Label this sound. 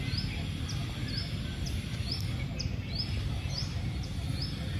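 bird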